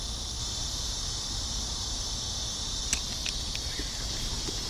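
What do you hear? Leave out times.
Steady, high-pitched insect chorus buzzing without a break, with a few faint clicks.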